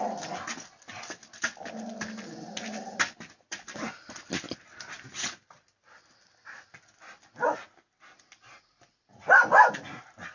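Dogs barking in rough play during a tug game, with a sharp bark about seven seconds in and a louder cluster of barks near the end.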